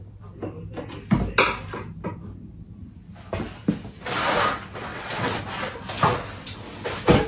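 Handling noise around a wall cabinet being fitted: light knocks and clicks on the cabinet in the first two seconds, then several seconds of rustling and shuffling with scattered knocks, and one sharp knock about seven seconds in.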